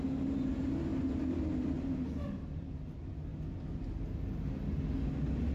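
Blue Bird CNG school bus running as it pulls away, a steady engine hum over a low rumble that fades about halfway through. A low rumble builds again near the end.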